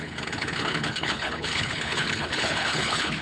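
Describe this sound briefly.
Heavy diesel construction machinery running steadily.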